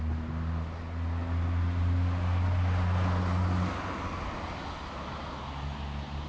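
A car passing close by on the street: a low engine hum with a rushing tyre noise that swells and fades. The engine hum cuts off about four seconds in and returns more faintly near the end.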